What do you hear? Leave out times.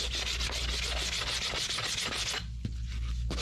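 Corroded, rusty metal roller axle from a snowmobile's rear suspension being hand-sanded with coarse sandpaper, about 150 to 200 grit, to take off the rust.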